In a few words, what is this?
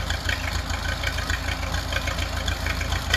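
diesel engine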